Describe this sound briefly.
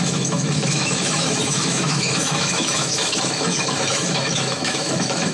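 Engine running steadily, with a light rattle over it.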